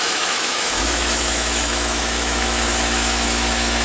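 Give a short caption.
Compressed air hissing steadily through a wallboard hopper spray gun as it sprays thin acoustic ceiling texture.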